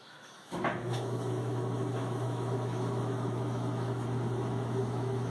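Samsung steam clothes dryer starting up about half a second in after the start button is pressed, its motor and turning drum then running with a steady low hum. It runs smoothly with no knocking, after a full cleaning of motor, bearings and pulleys.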